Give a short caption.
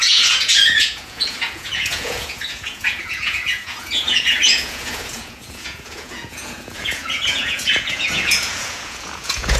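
Budgerigars chirping and chattering in scattered short bursts.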